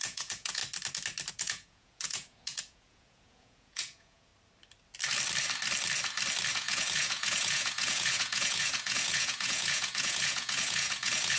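Olympia mechanical adding machine, opened up, clattering as its mechanism runs. A quick burst of rapid clicks lasts about two seconds, then come a few single clicks. From about five seconds in, a dense run of fast mechanical clatter goes on for about eight seconds and stops near the end.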